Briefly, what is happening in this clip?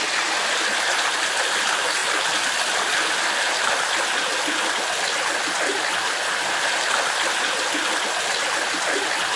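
Water cascading over a low rock ledge into a shallow, stony stream: a steady rushing and splashing.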